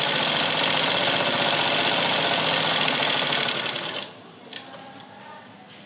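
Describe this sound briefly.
Sewing machine stitching a lahenga side seam.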